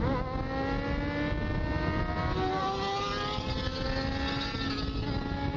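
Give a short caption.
Yamaha XJ6's 600 cc inline-four motorcycle engine pulling hard under acceleration, its exhaust note rising in pitch over a long stretch.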